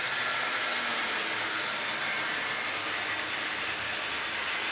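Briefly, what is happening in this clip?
Model trains running on a home layout.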